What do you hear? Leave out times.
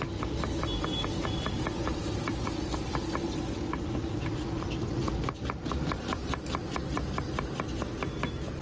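Knife chopping onions on a wooden cutting board.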